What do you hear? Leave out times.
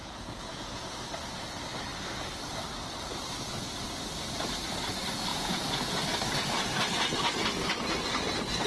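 Durango & Silverton narrow-gauge steam train approaching and passing, growing steadily louder.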